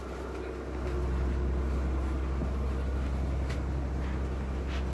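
Interior of a 2006 New Flyer D40i diesel bus underway: its Cummins ISL engine and driveline give a steady low rumble that gets louder about a second in, with a couple of light clicks from the cabin.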